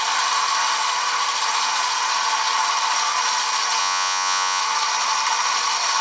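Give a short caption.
Metal lathe running while a boring bar cuts inside a steam engine cylinder casting.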